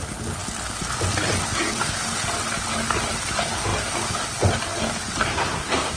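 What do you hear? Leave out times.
Onions, green chillies, garlic and ginger sizzling in oil in a clay pot, with a steel ladle clinking and scraping against the pot as they are stirred.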